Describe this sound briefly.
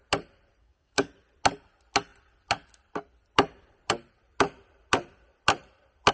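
Wood being chopped with a hand tool.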